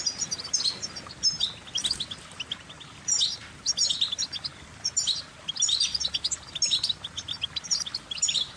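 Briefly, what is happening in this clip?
European goldfinch singing: a fast run of twittering notes and buzzy trills, with a few short pauses.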